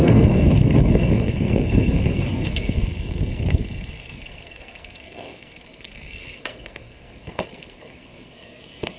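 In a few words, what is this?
mountain bike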